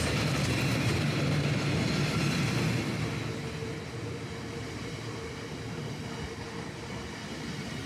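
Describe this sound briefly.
Freight train of rail tank wagons rolling past, wheels clicking over rail joints in quick clusters over a steady rumble.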